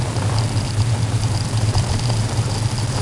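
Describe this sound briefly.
Steady low rumble of road and wind noise picked up by a bicycle-mounted camera while riding on a town street, with car traffic in the mix.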